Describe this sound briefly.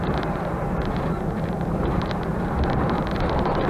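Mercedes-Benz Conecto city bus on the move, heard from the driver's cab: a steady engine and road rumble.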